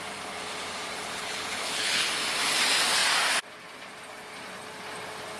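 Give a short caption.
Snow-clearing machinery running: the engines of a rotary snowblower truck and a wheel loader with a plow blade make a steady drone with a faint steady whine.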